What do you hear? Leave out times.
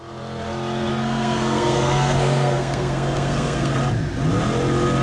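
Lifted mud-bog pickup truck's engine running hard as it drives through a mud pit, a steady loud drone.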